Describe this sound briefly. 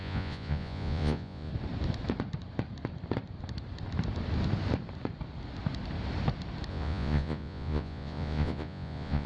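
Aerial firework shells bursting in a dense barrage: many sharp bangs in quick, irregular succession over a continuous background of booms and crackle.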